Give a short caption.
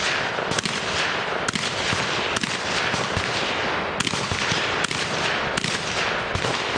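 A competitor's gun firing a rapid string of shots, each trailing a long echo.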